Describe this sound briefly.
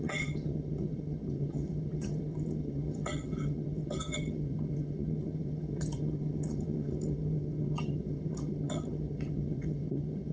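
Eating sounds: a fork clinking and scraping on a plate in scattered sharp clicks, with chewing, over a steady low hum.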